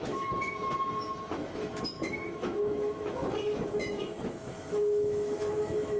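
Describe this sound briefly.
Shizuoka Railway 1000-series electric train pulling out of the depot at low speed: a steady electrical hum while it stands.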